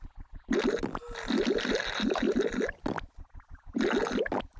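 Comic, noisy gurgling and slurping of juice being drunk from a bottle: a string of short bubbling bursts with brief gaps between them, over a fast, even low pulse.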